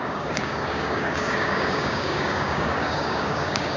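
Road traffic noise: the steady noise of a motor vehicle going by on the road.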